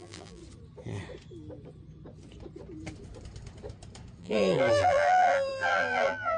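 A rooster crows once, a single crow of about two seconds beginning about four and a half seconds in, its pitch dropping at the start and then holding.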